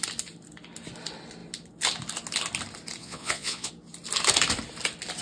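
Foil wrapper of a Pokémon TCG booster pack crinkling and tearing as it is opened by hand, in irregular crackly bursts that are loudest about one and a half seconds in and again around four to four and a half seconds in.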